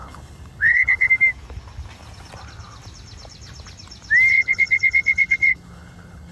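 A person whistling twice. Each whistle is a short upward glide into a high held note with a fast flutter; the second is longer than the first. It is a pigeon fancier's whistle calling racing pigeons down to the loft.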